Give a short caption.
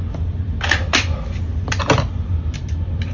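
Clatter of hand tools being handled: a cordless angle grinder set down, a cordless drill picked up and a bit fitted to it, giving about half a dozen sharp knocks with lighter ticks between, over a steady low hum.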